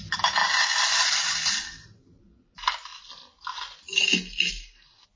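Brown sugar poured from a glass jar into a glass teacup, a granular hiss lasting about two seconds. Then a sharp knock and several short clatters as glassware is handled on a kitchen scale.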